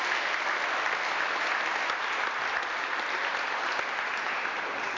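Audience clapping steadily, easing off a little near the end.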